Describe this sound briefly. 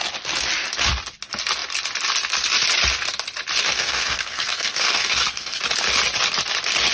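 Plastic crinkling and rustling as small plastic bags of diamond painting drills are handled.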